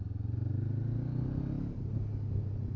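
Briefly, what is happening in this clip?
2013 Honda CB500X's parallel-twin engine, fitted with a Staintune exhaust, pulling away and running at low road speed, its note rising and falling with the throttle.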